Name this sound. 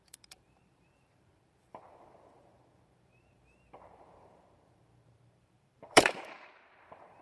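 pistol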